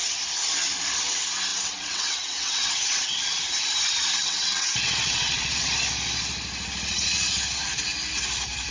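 Power grinders whining steadily on the hull of a wooden boat, grinding off the old caulking. About four and a half seconds in, a low engine hum starts and keeps running steadily.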